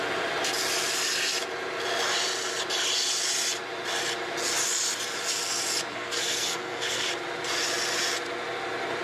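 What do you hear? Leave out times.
Wood lathe running while sandpaper is held against a thin spinning walnut spindle for final sanding. A steady motor hum runs under a hissing rasp that comes and goes as the paper is pressed on and eased off.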